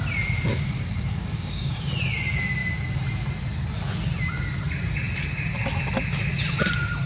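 Steady high-pitched insect drone, with a few short falling whistled calls over it and a low background rumble.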